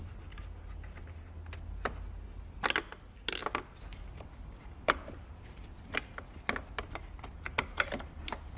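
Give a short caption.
Irregular clicks, taps and knocks from a hand wrench and the plastic tail-light housing being handled as the rear light assembly is unbolted and lifted out, over a low steady hum.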